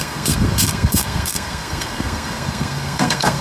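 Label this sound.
ratchet wrench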